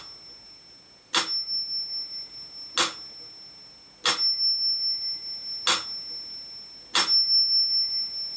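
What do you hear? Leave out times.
Black mechanical pyramid metronome ticking at 40 beats per minute.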